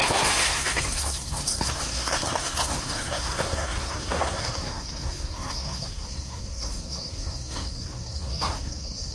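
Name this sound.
dog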